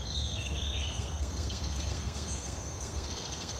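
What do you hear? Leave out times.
Tropical forest and river ambience.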